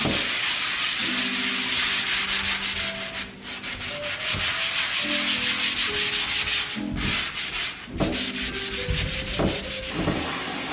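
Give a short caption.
Rapid back-and-forth hand scrubbing of hard kitchen surfaces with a cleaning sponge and cloth.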